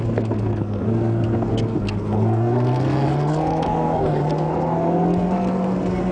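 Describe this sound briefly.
Car engine heard from inside the cabin, driven hard on an autocross run. The revs climb and fall again and again as the car accelerates and slows between the cones.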